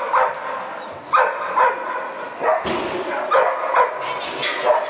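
Border collie barking repeatedly, about two sharp barks a second, while running an agility course.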